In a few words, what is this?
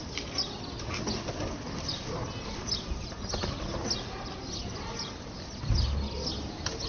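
birds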